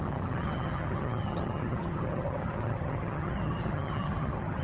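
Outdoor background: a steady low rumble, with faint short bird chirps every second or so and a few light clicks.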